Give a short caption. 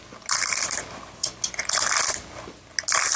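Stiff-bristled paddle hairbrush scratched and stroked close to the microphone.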